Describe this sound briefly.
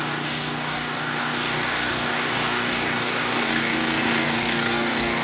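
Small gasoline engine of a Champion 37-ton log-splitter-type tire doubling machine, running steadily.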